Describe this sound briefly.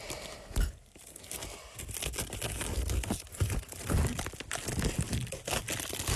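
Clear plastic shrink-wrap on a retail box crinkling and tearing as it is pulled open by hand.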